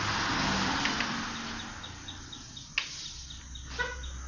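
Plastic bottle-cap checkers pieces clicking down on a wooden board, twice, about a second apart. Before them a rushing noise fades over the first two seconds, and a faint high chirp repeats about three times a second underneath.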